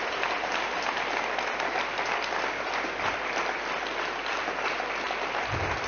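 Audience applauding steadily, many hands clapping in a dense, even patter.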